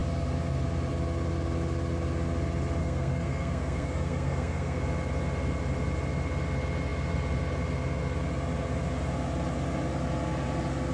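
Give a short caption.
Western Star vacuum truck's Weichai diesel engine running steadily, a deep, even drone with a low hum and a constant pitch.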